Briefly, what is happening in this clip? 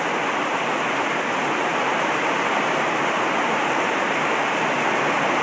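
Rain pouring down steadily, a constant hiss of falling water.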